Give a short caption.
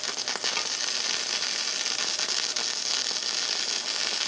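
Harbor Freight 90-amp flux-core wire-feed welder, converted to DC electrode negative, running a continuous arc at wire feed setting 5 and maximum amperage.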